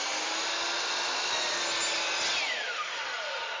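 DeWalt compound miter saw running at full speed as it makes a test cut through crown molding. Near the end its motor whine falls steadily away as the blade coasts to a stop.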